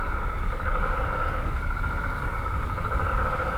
listening out into the urban hum around the backpackers...
Lusaka Province, Zambia, 13 June 2018